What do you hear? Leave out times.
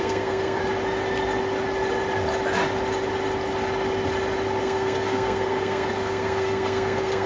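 Electric water pump running with a steady hum while water flows from a hose and splashes onto the ground.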